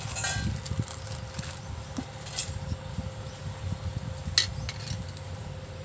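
Stainless steel bowl and metal ladle being handled: a few sharp metallic clinks, one near the start, then about two and a half and four and a half seconds in.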